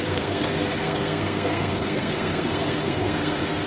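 Tomato and spice masala frying in an aluminium kadai, a steady sizzle, with one short click near the end.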